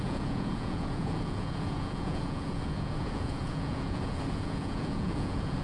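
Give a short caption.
Steady running noise inside a JR East 701-series electric train under way: an even rumble of wheels on rail with a low steady hum.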